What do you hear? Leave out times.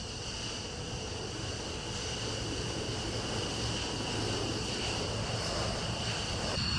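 F-15 Eagle twin turbofan jet engines with a steady high-pitched whine while taxiing.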